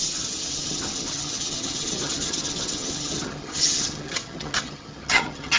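Vanilla sugar poured from a paper sachet into a pot of kiwi purée, a steady grainy hiss lasting about three and a half seconds, with a short burst of the same hiss near four seconds. Near the end a metal spoon clinks against the stainless steel pot as stirring begins.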